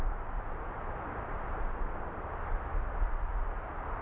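Strong wind gusting over the microphone, a deep uneven buffeting rumble, over a steady hiss of distant city traffic.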